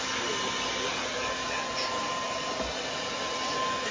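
Handheld hair dryer running steadily as it blow-dries hair: a constant rush of air with a steady whine from its motor.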